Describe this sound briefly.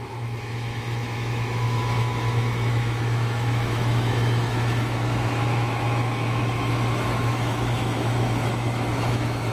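An old Amana air-conditioning condensing unit starting up and running.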